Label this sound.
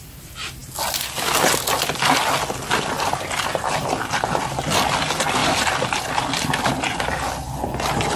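pouring liquid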